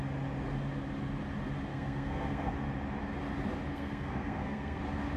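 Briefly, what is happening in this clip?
Running sound inside a refurbished Tokyo Waterfront Area Rapid Transit 70-000 series electric train car: a steady rumble of wheels on rail under a motor hum, with a few faint rail-joint clicks.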